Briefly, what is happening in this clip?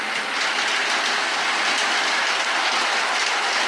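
Small-scale model freight train running around its track: a steady rolling hiss from the wheels and motor.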